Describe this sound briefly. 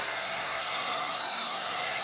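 Cummins NTA855G3 turbocharged six-cylinder diesel of a 400 kVA generator set being started.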